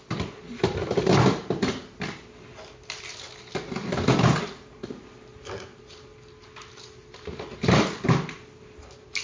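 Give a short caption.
Plastic packaging crinkling and small plastic pieces clicking and knocking on a tabletop as a small kit package is opened and sorted through, in short irregular bursts over a faint steady hum.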